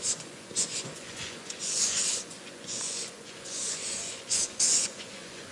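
Felt-tip marker drawing on a large sheet of paper: a faint run of short strokes, with a couple of longer drawn-out ones about two and four seconds in.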